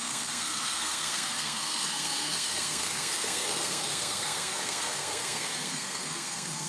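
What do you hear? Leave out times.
Motorized toy train running on plastic track: a steady whir of its small electric motor and the rattle of its wheels, swelling and fading slightly as it goes round the loop.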